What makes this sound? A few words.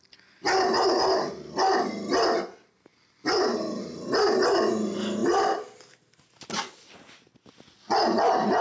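dog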